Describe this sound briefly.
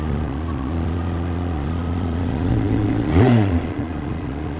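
Kawasaki Ninja H2 SX SE's supercharged inline-four running at low revs while being ridden gently. Five short throttle blips make the pitch rise and fall.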